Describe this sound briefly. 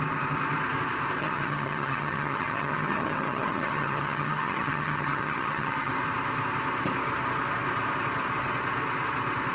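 Vertical milling machine running.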